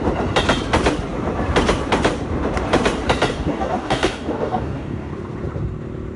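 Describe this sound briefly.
Steel wheels of a JR 205 Series electric commuter train clattering over a bolted rail joint.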